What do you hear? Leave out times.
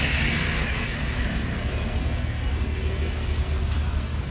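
City street traffic with a steady low engine rumble.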